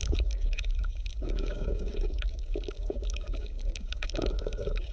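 Underwater water ambience: water gurgling and bubbling over a steady low rumble, with many small pops and clicks.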